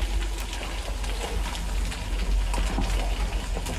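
Food frying in a pan: a faint, steady sizzle with small crackles.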